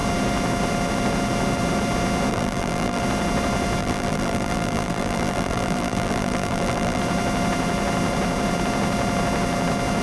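Helicopter in steady flight, heard from inside the cabin: an even rushing noise with several fixed, high steady tones running through it.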